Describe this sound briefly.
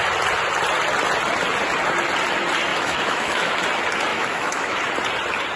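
Audience applauding.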